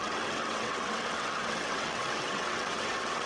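Johnson 60 hp two-stroke outboard motor running steadily under way, pushing the boat at a constant speed, over the rush of water and wind from the wake.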